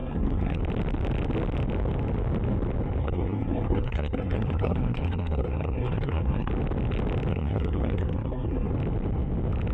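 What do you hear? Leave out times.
Steady rush of wind buffeting the microphone of a camera on a road bike riding at speed, mixed with tyre noise on the tarmac.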